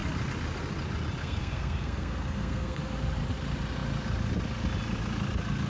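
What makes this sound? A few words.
vehicle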